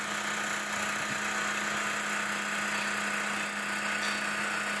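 Construction machinery engine running steadily: a constant low hum under an even hiss, without change.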